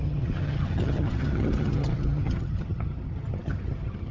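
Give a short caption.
Fast mountain bike descent on a loose dirt and gravel trail: wind buffets the microphone over the rumble of the tyres on the ground, with frequent sharp clicks and rattles throughout.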